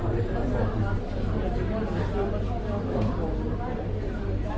langenfeld, stadtgalerie, cafe
project: : resonanzen - neanderland - social ambiences/ listen to the people - in & outdoor nearfield recordings
19 April 2008, 10:45